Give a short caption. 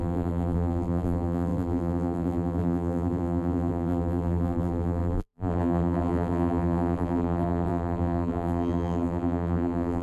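Steady rumble and hiss of a moving vehicle.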